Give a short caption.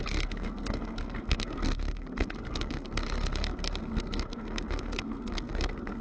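Mountain bike tyres rolling over cobblestones, heard through a camera mounted on the bike: a continuous loud rumble and rattle as the wheels and frame jolt over the stones.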